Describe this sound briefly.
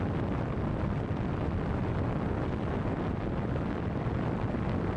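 Camera drone's electric motors and propellers running steadily in flight, picked up by its own onboard camera as a constant rushing noise.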